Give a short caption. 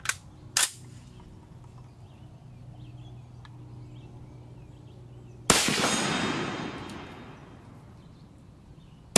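Walther Gewehr 41 (W) semi-automatic rifle firing 7.92×57mm Mauser.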